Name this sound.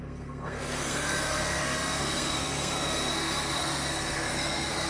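tractor engine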